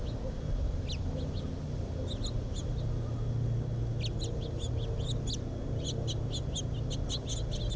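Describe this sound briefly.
Small birds chirping in quick runs of short, high calls, over a low scratching and rumbling noise from a bird's feet on the camera's tripod.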